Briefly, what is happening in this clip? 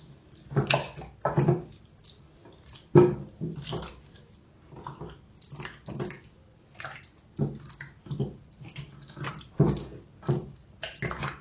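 Wet squelching of hands rubbing a yogurt-and-spice marinade into raw chicken legs in a glass dish, in irregular short squishes.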